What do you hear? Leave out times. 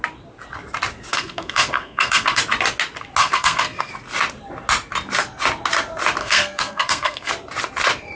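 Plastic toy revolver clicking as it is worked by hand.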